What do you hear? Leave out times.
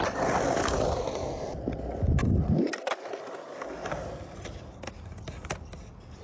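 Skateboard wheels rolling on a concrete bowl, with a deeper rumble as the board drops down the transition, and several sharp clacks of the board and trucks hitting the metal coping.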